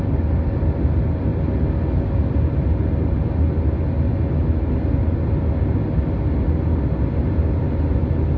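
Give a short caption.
Steady cabin noise of a jetBlue Airbus A320 climbing after takeoff, heard from a window seat beside its IAE V2500 turbofan: a loud, even engine and airflow noise with most of the weight low down, and a few steady humming tones on top.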